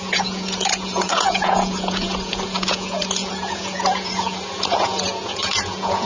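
Cooked crab shell being cracked and picked apart by hand: scattered sharp crackles and clicks, several of them sharper snaps, mixed with the mouth sounds of eating. A steady low hum runs underneath.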